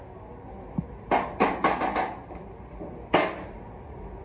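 A hammer striking a stainless steel gas stove frame: four quick blows about a quarter second apart a second in, then one more about two seconds later, each ringing briefly.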